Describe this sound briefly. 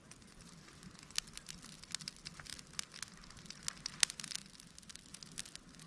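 Wood campfire crackling.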